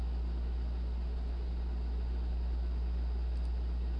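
Steady low electrical hum with a faint even hiss, unchanging throughout: the background noise of the desktop microphone setup.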